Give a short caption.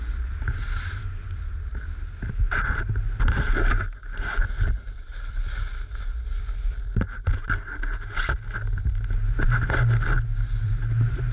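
Wind buffeting an action camera's microphone while a snowboard slides and scrapes over packed snow on the descent, with a few sharp knocks and clicks from the board and the handheld selfie pole.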